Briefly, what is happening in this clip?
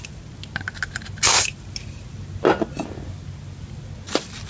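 A few short hisses of aerosol lubricant sprayed onto a spinning reel's bail arm.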